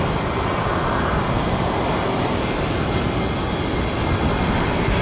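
Jet airliner taking off at full power, a steady engine rumble with a higher whine that slides down in pitch over the first few seconds as it lifts off and climbs away.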